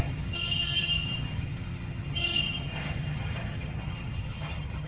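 A vehicle horn sounds twice, a longer blast about half a second in and a short toot about two and a half seconds in, over the steady low drone of the truck's engine heard from inside its cab.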